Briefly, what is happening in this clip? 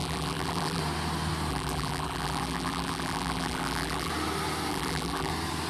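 Yanmar 850 tracked rice combine harvester's engine running steadily.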